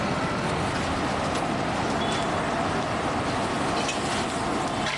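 Cumin seeds sizzling in hot groundnut oil on a large flat iron tawa: a steady, dense hiss.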